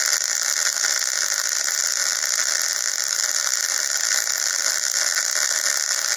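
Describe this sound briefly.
Wire-feed (MIG) welding arc running a continuous weld bead, a steady hiss throughout.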